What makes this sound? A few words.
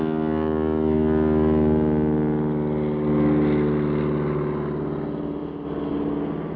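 aircraft engine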